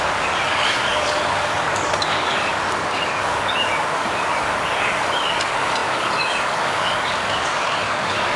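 Steady rushing wind and tyre noise from a bicycle rolling along a paved path, with small birds chirping in short, scattered high notes throughout.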